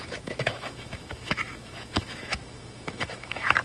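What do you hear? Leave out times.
A small paperboard nail-polish carton handled and opened by hand: scattered clicks and taps with brief rustles of cardboard as the flap is opened and the bottle slid out.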